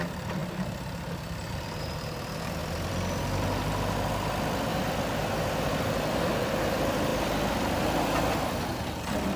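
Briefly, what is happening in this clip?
Diesel engine of a JCB 3DX backhoe loader running under working load, its note rising and falling as the front loader bucket works loose soil.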